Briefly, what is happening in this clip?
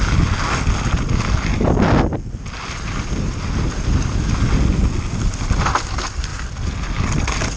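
Giant Reign mountain bike descending a wet, rocky dirt trail: tyres rumbling over dirt and gravel, wind on the microphone, and constant knocks and rattles from the bike over the bumps, with a few brief lulls.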